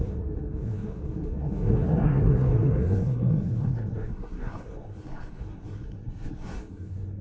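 Snowmobile engine running steadily, swelling about one and a half seconds in and then falling in pitch to a lower idle, with brief laughs and voices over it.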